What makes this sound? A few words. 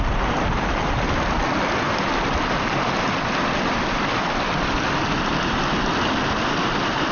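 rushing water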